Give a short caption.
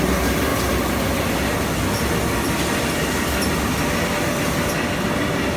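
Automated book sewing machine running: a steady mechanical din with several whining motor tones and a fast fine ticking.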